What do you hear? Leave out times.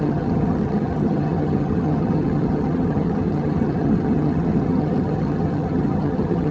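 Steady cabin noise of a jet airliner in cruise: the even rumble of engines and airflow heard from inside the cabin, deepest and strongest low down, with a few faint steady hums and no change throughout.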